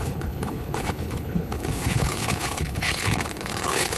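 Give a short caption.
Plastic cling wrap crinkling and crackling as it is pulled and peeled off a plastic takeout food tray, in irregular bursts.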